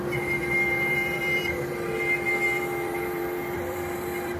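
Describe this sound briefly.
Home-built CNC router engraving hardboard: the spindle's steady whine runs throughout over a rushing noise, and a higher, multi-toned whine cuts in and out several times as the machine moves.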